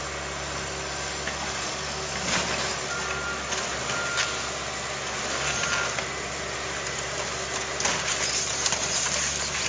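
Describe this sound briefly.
Excavator engine running steadily while its bucket crushes and drags demolition debris of wood framing and siding, which cracks, splinters and clatters.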